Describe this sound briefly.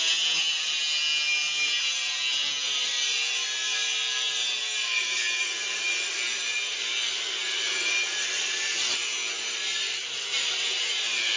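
Angle grinder cutting through a steel mounting plate.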